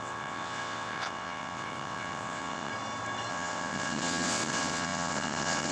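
Lead GE ES44C4 and ES44DC diesel-electric locomotives approaching on a freight consist, with a steady whine over the diesel engines' rumble. The rumble grows louder from about two-thirds of the way in as the units draw near. A single sharp click is heard about half a second in.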